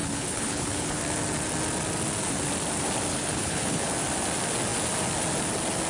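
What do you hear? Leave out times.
Race car engine accelerating with a rising note.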